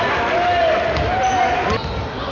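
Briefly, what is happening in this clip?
Game sound in a high school gym: steady crowd voices with a basketball being dribbled on the hardwood court.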